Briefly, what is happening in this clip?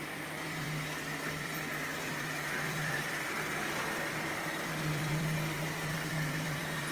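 Analog Märklin H0 model trains running on track.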